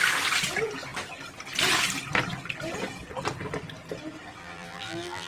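Water poured from a plastic basin splashing over vegetables held in the hands as they are rinsed, with a second splash about one and a half seconds in; after that come small knocks and handling sounds of the wet vegetables.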